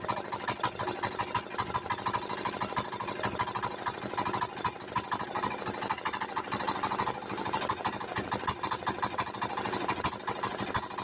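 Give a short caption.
A 192F single-cylinder, air-cooled four-stroke diesel engine running steadily, a fast, even train of firing knocks out of a short exhaust elbow with no muffler fitted.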